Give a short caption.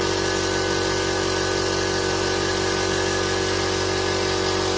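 Elephant 2 HP oil-lubricated air compressor with a 50-litre tank running steadily, its electric motor and piston pump making an even mechanical hum.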